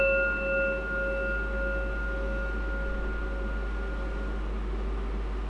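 A metal chime, struck once just before, rings with a clear, bell-like tone that slowly dies away over about four seconds, the highest notes fading first. It marks the start of the story.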